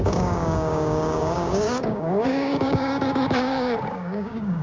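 A high-revving race engine held hard on the throttle. About two seconds in its note changes abruptly and jumps higher, then dips and climbs again as the throttle is worked.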